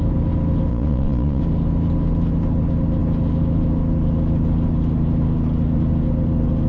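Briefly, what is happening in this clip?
Tractor-trailer's diesel engine droning steadily under way, with road rumble.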